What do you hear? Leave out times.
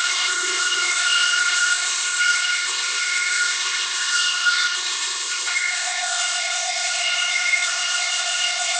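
Electric plunge router running at full speed and cutting round the curved end of a laminate worktop along a template, in a first pass about 20 mm deep, half the 40 mm worktop. A steady high whine with the hiss of the cut, its tone shifting slightly now and then as the bit works through the board.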